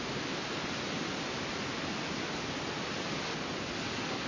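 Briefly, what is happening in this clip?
Water pouring over a river weir: a steady, loud, even rushing with no breaks.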